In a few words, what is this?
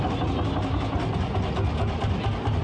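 tractor engine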